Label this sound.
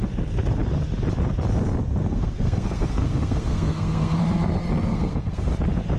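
motorcycle engine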